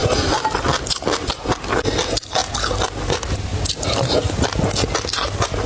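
Close-miked eating sounds: wet chewing and mouth noises made up of many small crackles and clicks. A metal spoon scrapes the glass bowl.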